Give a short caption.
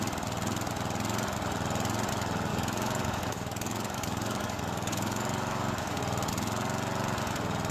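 Ride-on lawn mower engine running steadily at a constant speed while the mower stands still.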